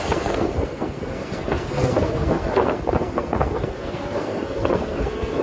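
Wind buffeting the microphone on a moving motorcycle, with the bike's engine running underneath.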